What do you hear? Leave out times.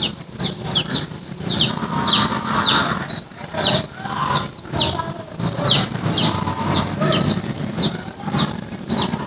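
Birds chirping rapidly and continuously.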